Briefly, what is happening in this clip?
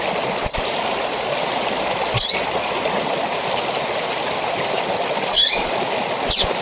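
Double-collared seedeater (coleiro) calling.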